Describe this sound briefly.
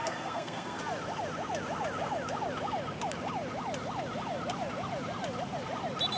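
Many voices shouting and cheering together from the racing boats and the banks, over a steady motorboat engine hum.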